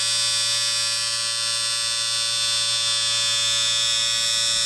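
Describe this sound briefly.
Steady electric-shaver buzz running without a break at an even pitch and level.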